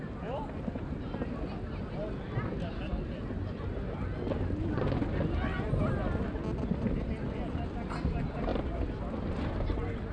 Neuss, Deutschland - museums island hombroich, langen founation, sky event
On the meadow in front of the Langen Foundation during the sky event of Otto Piene. The sound of people walking and talking while the event preparation - long helium filled plastic tubes lifted in the air swinging in the wind and the sound as a new tubes gots filled with helium. In beween distorton signals by mobile phones.
soundmap d - social ambiences, topographic field recordings and art spaces
Neuss, Germany